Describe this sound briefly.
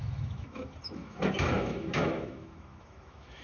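A motor vehicle's engine running.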